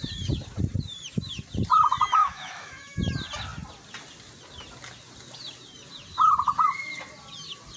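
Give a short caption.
Caged zebra dove (perkutut) singing.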